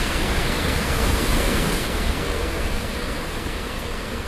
In the early evening of a hot summer day. A strong wind coming up shaking the trees and leaves.
topographic field recordings - international ambiences and scapes
Aubignan, France, 29 August 2011, 17:32